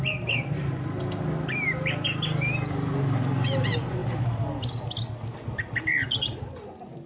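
Chestnut-capped thrush (anis kembang) calling: many short, quick chirps and whistled notes, some rising and some falling, over a steady low hum.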